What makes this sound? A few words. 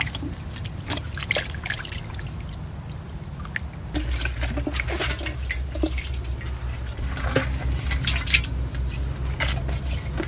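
water trickle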